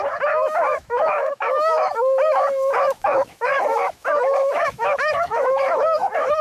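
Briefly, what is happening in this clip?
Several beagles baying together as they run a rabbit's scent through cover. Their long, overlapping cries keep up almost without a break.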